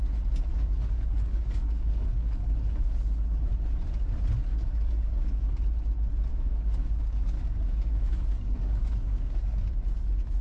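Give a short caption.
Troller 4x4 climbing over a rocky stone road: steady low engine and road rumble, with scattered knocks and rattles.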